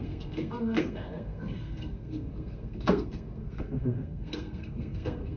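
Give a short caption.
Scattered clicks and knocks of studio microphone boom arms and stands being handled and repositioned.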